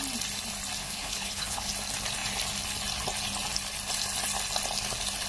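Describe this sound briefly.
Masala-coated fish pieces shallow-frying in hot oil in an earthenware kadai, a steady crackling sizzle.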